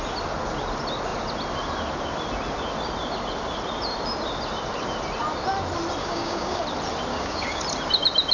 Manlleu, España - El Ter
El río Ter nace en Ulldeter a 2.480 metros de altitud al pie de un circo glaciar en la comarca pirenaica del Ripollés, Cataluña (España), muy cerca de la población de Setcases y, después de una longitud de poco más de 200 km, desemboca en el Mar Mediterráneo aguas abajo de Torroella
20 June 2012, 12:17